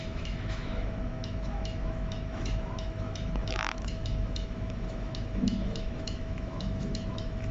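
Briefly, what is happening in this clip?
Stepper motor stepping slowly under Mach3 G-code control.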